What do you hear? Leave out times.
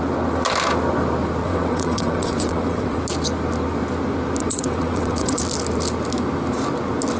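Small plastic betting tokens and game-piece discs clicking against each other in the hand and clattering into the box's tray.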